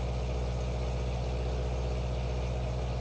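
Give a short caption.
C5 Corvette V8 with long-tube headers and stock mufflers, started up: a few faint clicks.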